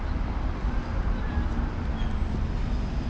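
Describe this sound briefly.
Busy street traffic at a junction, with a double-decker bus passing close by.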